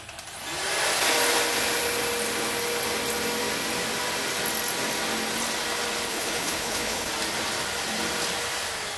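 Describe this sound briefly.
Corded electric drill driving a nibbler attachment that punches its way through a thin metal sheet: the motor whines steadily under the dense cutting noise.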